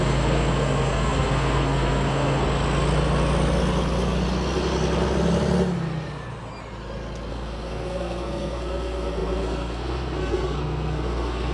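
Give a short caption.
A John Deere 8430 tractor's six-cylinder diesel working under load, pulling a silage transport trailer through deep mud.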